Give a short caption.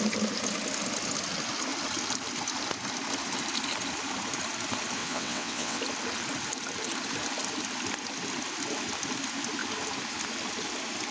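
Water pouring steadily from a wooden spout into a plastic jar and splashing onto the wet ground, a continuous rushing splash.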